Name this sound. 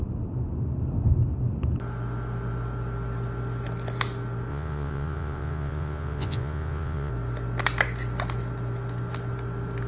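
machine hum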